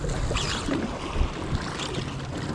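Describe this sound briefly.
Wind buffeting the microphone and choppy water moving against a small aluminium boat, under a steady low hum.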